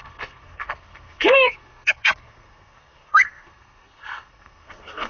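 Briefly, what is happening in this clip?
A person making sharp clicking and kissing sounds to get a dog's attention.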